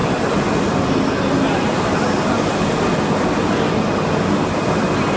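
3.2 m wide-format roll UV printer running, its printhead carriage sweeping back and forth across the roll, under a steady din with indistinct voices.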